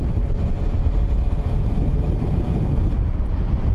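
Yamaha FZ1 motorcycle riding at a steady cruising speed: a heavy wind rumble on the microphone over the engine's steady drone, with no change in revs.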